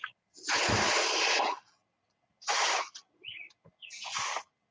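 Steam iron hissing in four bursts as it is pressed onto paper, the first and longest lasting about a second, the rest shorter.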